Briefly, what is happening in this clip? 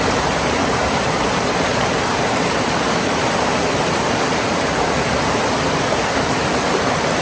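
Creek water flowing, a steady, even rush with no breaks.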